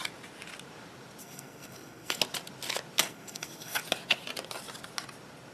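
Tarot cards being handled and laid down on a wooden table: a scattered series of short, faint clicks and taps of card on card and card on wood.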